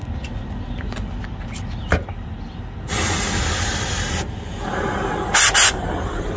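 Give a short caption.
Oxy-acetylene cutting torch being lit and run.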